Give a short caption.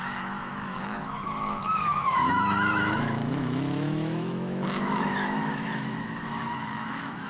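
A car engine revving, its pitch climbing and falling, with tyres squealing over it.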